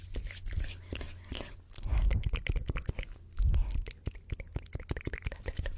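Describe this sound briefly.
Long fingernails scratching and tapping directly on a bare microphone's metal mesh grille: a fast, irregular run of crackly scratches and sharp taps.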